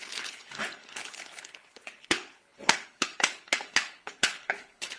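Wet, sticky pizza dough being stirred in a bowl: a soft squelching rustle at first, then, from about two seconds in, a quick run of sharp smacking clicks, three or four a second.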